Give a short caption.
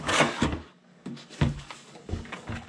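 Cardboard box scraping and rustling as a plastic candle-maker unit is pulled out of it, with a few sharp knocks.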